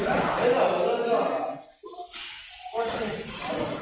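People talking, in two stretches with a short break about halfway through.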